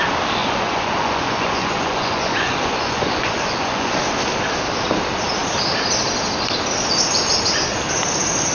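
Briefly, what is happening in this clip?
Birds chirping and calling in the trees, in many short high notes scattered throughout, over a faint steady hiss. A few sharp clicks break in.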